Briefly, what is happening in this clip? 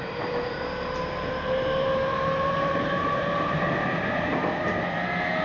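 Tokyu 5000 series motor car's IGBT-VVVF inverter and traction motors whining as the train accelerates, heard inside the car: several tones climb slowly and evenly in pitch over the rumble of the running gear.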